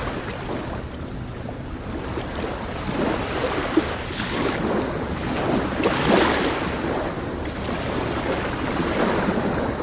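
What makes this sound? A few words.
ocean waves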